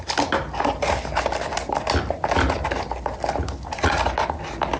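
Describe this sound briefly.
Hands pressing and rubbing masking tape onto a cardboard box.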